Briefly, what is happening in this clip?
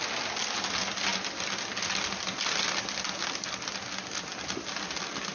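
Dry dog kibble pouring in a steady stream from a bag into a plastic storage bin: a dense, continuous rattling patter of small pieces hitting the pile.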